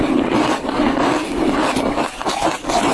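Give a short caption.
Chunks of ice coated in matcha powder being bitten and chewed right at a clip-on microphone: a dense, continuous run of crunching and cracking as the ice breaks between the teeth.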